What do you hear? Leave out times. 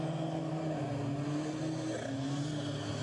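Off-road 4x4 engines running hard under load as the trucks push through a river, their pitch holding fairly steady with a few small shifts.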